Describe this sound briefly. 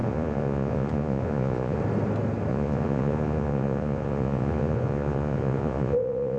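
Steady cabin noise of a CRJ900 regional jet in its climb after takeoff, heard from inside the cabin: the drone of its rear-mounted CF34 turbofans mixed with the rush of air along the fuselage.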